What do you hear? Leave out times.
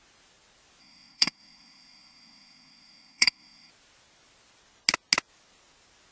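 Computer mouse button clicking.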